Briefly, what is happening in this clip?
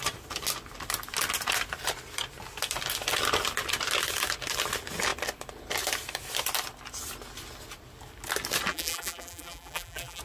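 Clear cellophane bag crinkling in the hands as it is opened and printed papers and a small art card are slid out, in irregular bursts of crackling with paper rustling.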